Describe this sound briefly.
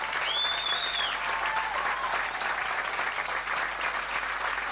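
Theatre audience applauding steadily throughout, with a few whistles and cheers.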